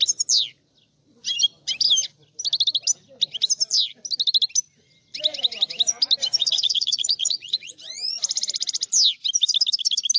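European goldfinch singing: short phrases of fast, liquid twittering and trills with brief pauses, running on past the middle into a longer unbroken stretch that includes a dense buzzy trill.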